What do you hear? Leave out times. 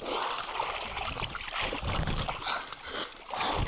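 Camera handling noise as it is jostled and tumbles on a wet, muddy bank.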